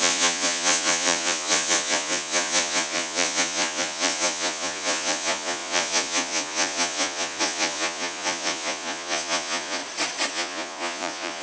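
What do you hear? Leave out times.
Steam locomotive No. 190 blowing a long multi-note steam whistle.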